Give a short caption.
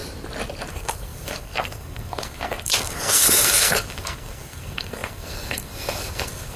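A person eating Buldak bibimmyeon spicy cold noodles.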